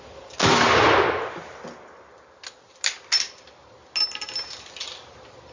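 One shot from a .44 Magnum lever-action rifle with a 20-inch barrel, its report ringing out and dying away over about a second. A few sharp metallic clicks follow, then a short clatter as the lever is worked open.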